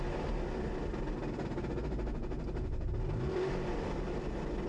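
Mazda RX-8's twin-rotor rotary engine running, with a short rise in revs about three seconds in after a light blip of the throttle. The owner suspects the clutch or its thrust bearing.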